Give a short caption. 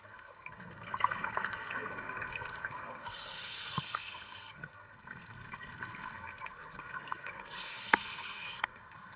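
Scuba diver breathing through a regulator, heard underwater.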